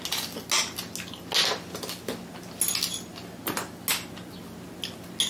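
Close-up eating sounds: chewing steamed bullet squid, with irregular sharp clicks and taps of metal chopsticks picking at the platter and dipping into a small sauce bowl.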